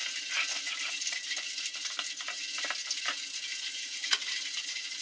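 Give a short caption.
A hand tossing and rubbing catfish pieces in a corn flour, turmeric and salt coating in a stainless steel bowl: irregular wet squelches and small crackles.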